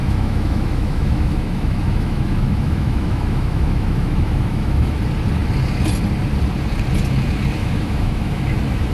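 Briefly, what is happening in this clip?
Songthaew pickup truck driving along a road, heard from on board: a steady low rumble of engine and tyres, with short rattles now and then.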